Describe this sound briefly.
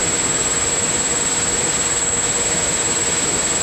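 Electric motor and propeller of a LiPo-powered radio-controlled model aircraft running steadily in flight, a constant whine with slight shifts in pitch, over a steady rush of wind across the onboard camera's microphone.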